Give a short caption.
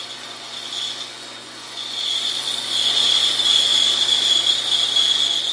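A 14-inch bandsaw running and cutting a curve through a wooden block: a steady high-pitched cutting whine over the motor's hum.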